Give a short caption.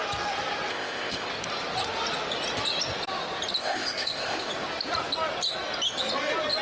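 Basketball game sound from the court: a ball being dribbled on the hardwood floor, with short high squeaks scattered through, over a steady murmur of the arena crowd.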